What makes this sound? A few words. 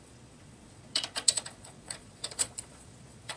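metal parts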